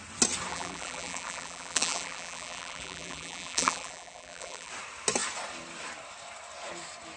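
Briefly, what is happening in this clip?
Chicken cooking in spice paste in a pan, sizzling steadily as it is stirred.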